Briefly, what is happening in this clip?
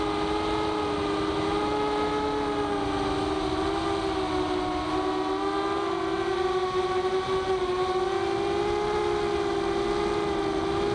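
Walkera F210 racing quadcopter's four brushless motors and propellers whining, heard close up from the onboard camera. The pitch wavers steadily with throttle.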